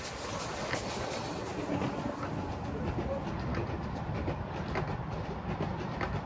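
15-inch gauge miniature train passing close by: the locomotive and a line of covered coaches rumble steadily past, with occasional sharp clicks from the wheels on the track.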